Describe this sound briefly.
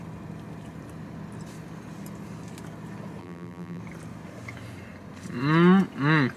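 A man chewing a bite of mochi with red beans, faint clicks of chewing over a steady low hum.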